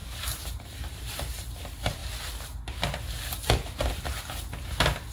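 Ground beef being kneaded and mixed by gloved hands in a glass bowl: faint, irregular wet squishes with a few soft taps.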